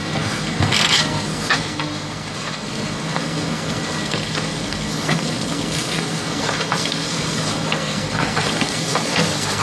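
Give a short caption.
JCB 3DX backhoe loader's diesel engine running steadily while the rear bucket digs rocky soil.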